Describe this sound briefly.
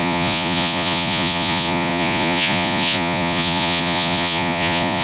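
Paper tissue and cotton swab rubbing over a laptop motherboard, cleaning off flux after soldering: runs of quick scrubbing strokes with short pauses between them.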